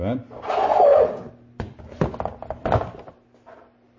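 Clear plastic storage-container lid being slid and turned over on a workbench: a short scraping rustle about a second in, then a few sharp knocks of plastic against the bench.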